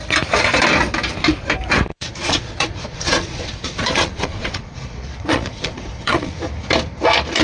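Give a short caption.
A run of irregular clicks and knocks of uneven loudness, with faint rustling between them.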